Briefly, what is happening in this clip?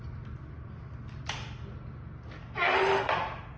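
Handling noises from a small metal-framed conveyor belt and its cables being moved about on a tiled floor: a string of knocks, clicks and scrapes over a low steady hum.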